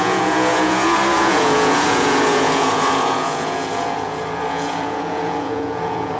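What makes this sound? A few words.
drag race car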